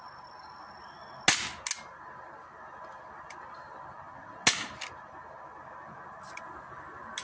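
Two shots from a low-powered air pistol or airsoft pistol, about three seconds apart. Each sharp crack is followed a fraction of a second later by a quieter second crack, and a couple of faint clicks come near the end.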